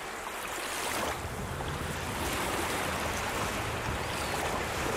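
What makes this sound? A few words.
sea waves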